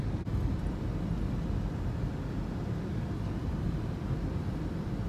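Steady low rumble of a car driving over packed snow, heard from inside the cabin, with a momentary break about half a second in.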